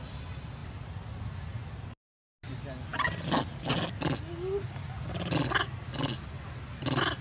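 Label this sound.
monkey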